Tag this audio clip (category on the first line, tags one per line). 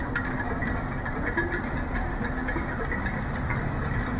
Soundscapes > Nature
modified-soundscape
weather-data
data-to-sound
natural-soundscape
field-recording
Dendrophone
nature
raspberry-pi
soundscape
phenological-recording
alice-holt-forest
sound-installation
artistic-intervention